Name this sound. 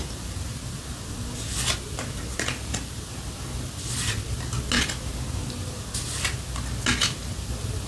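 trading cards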